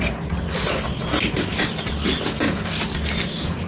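Metal forks tapping and scraping on ceramic plates while noodles are eaten, a scattered series of short sharp clicks with soft eating sounds between them.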